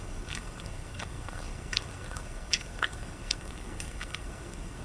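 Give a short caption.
Close-miked mouth chewing bulgogi gimbap, with its rice, seaweed and crunchy vegetables: faint, irregular small crunches and clicks, a few of them sharper.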